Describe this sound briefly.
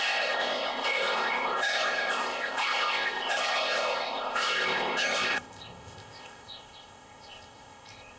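Church bells ringing.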